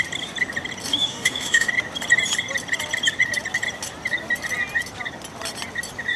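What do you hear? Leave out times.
Insects, crickets or katydids, chirping in a steady pulsing chorus of high chirps.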